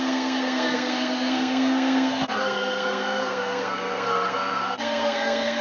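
Electric meat grinder's motor running steadily while it grinds chunks of beef brisket into mince. Its hum shifts slightly in pitch twice.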